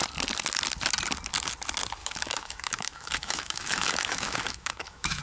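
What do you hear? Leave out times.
Crinkling and tearing of a foil-lined plastic wrapper on a pack of wafer biscuits as it is torn open, in irregular bouts, with light clicks and crunches as the crisp wafers are taken out and laid in an enamel bowl.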